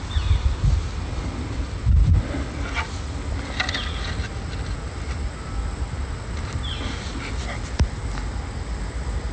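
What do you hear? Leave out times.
Outdoor ambience of insects droning steadily at a high pitch.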